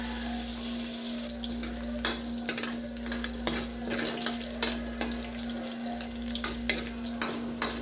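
Cubed pork sizzling in oil in a wok as it browns, while a metal spatula stirs it, scraping and clicking against the pan. The clicks come often from about a second in, over a steady low hum.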